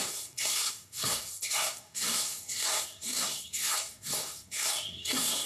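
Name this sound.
spatula stirring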